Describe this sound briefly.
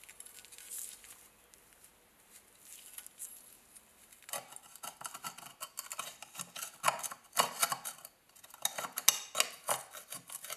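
Metal scraper grinding thick rust crust off a rusty Austrian M17 trench knife blade by hand.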